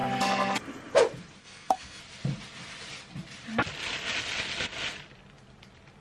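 A plastic bag of potatoes crinkling and rustling as it is handled and opened, with a few sharp knocks. The rustling is strongest about three and a half to four and a half seconds in.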